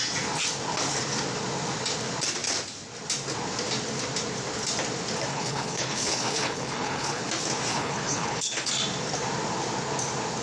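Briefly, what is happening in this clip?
Irregular metallic clanks and clatter of hand tools and loose parts being handled in a car's engine bay, over a steady hum.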